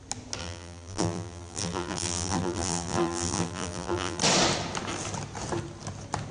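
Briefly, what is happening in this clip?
Scattered plastic clicks and taps of a laptop keyboard being fitted into an Acer Aspire 5749 and pressed down into place.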